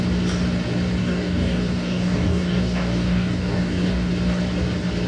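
Maytag washing machine in its spin cycle: the drum spins at a steady speed with an even, unchanging motor hum.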